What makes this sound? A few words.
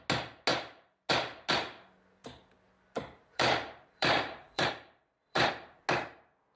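hammer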